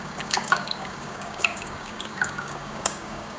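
Soft, scattered wet clicks and smacks of someone chewing food close to a clip-on microphone, over a faint steady hum.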